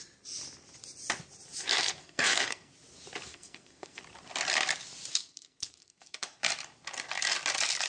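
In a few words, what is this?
plastic toys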